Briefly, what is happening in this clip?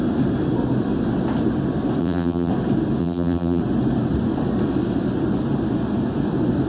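Steady low hum and rumble inside a Bombardier Movia C951 driverless metro train standing in a tunnel.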